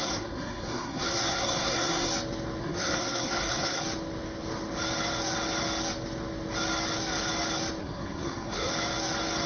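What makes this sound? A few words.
hiss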